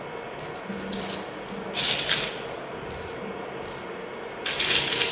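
Plastic 0.28 g airsoft BBs being pressed by hand into a gas blowback pistol magazine: faint small clicks and rattles in a few short bursts.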